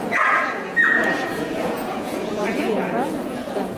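A dog yelps twice in quick succession, short and high-pitched, the second call a held note, over the chatter of people in a large hall.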